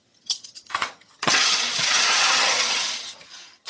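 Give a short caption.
Dozens of small plastic sewing clips with metal springs clattering against each other and onto a hard tabletop.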